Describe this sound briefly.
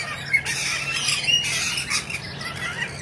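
Rainbow lorikeets squawking.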